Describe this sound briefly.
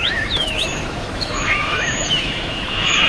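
Birds calling.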